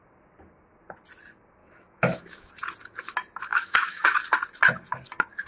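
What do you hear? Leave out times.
Steel spoon stirring a wet turmeric paste in a stainless steel bowl.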